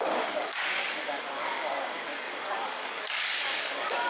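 Rattan weapon blows in armoured combat: two loud, sharp cracks about two and a half seconds apart, each ringing briefly in the hall, with a duller knock just before the first.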